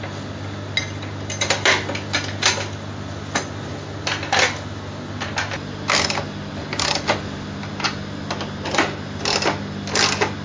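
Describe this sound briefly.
Butt-fusion machine's clamp shells being closed on a PE pipe and their nuts tightened with a ratchet wrench.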